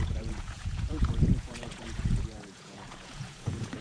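Canoe paddling on the river: water sloshing and paddle strokes, with gusts of wind rumbling on the microphone and people's voices talking indistinctly.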